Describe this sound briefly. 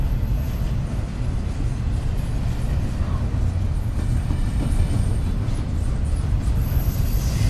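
Freight train cars rolling past with a steady heavy rumble, and wheels squealing in short high-pitched squeals now and then.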